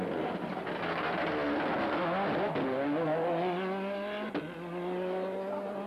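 Ford Escort WRC rally car passing close at speed, its engine note climbing as it accelerates. A sharp crack comes about four and a half seconds in, after which the note holds steadier, and the sound drops away abruptly near the end.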